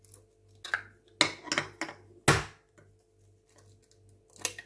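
Eggs being cracked on the rim of a bowl and emptied into it: a few short, sharp knocks and taps, the loudest about a second and a half and about two and a half seconds in, with another pair near the end.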